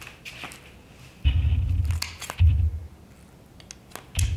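A tactical nylon dog collar's buckle being worked by hand: a few sharp clicks from the release lever, about two seconds in and again near the end, among dull thuds and rubbing from handling the stiff webbing.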